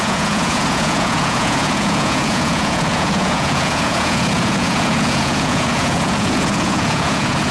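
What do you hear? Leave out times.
UH-60 Black Hawk helicopter running close by: loud, steady aircraft noise with low steady tones and a faint high whine.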